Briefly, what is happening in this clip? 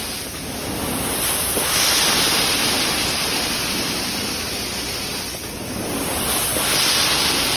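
Carpet-cleaning extraction wand spraying hot water and sucking it back out of the carpet.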